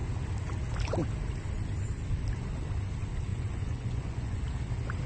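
Cast net being drawn by its line through shallow river water, with a steady low wash of water and wind rumble. A short falling tone comes about a second in.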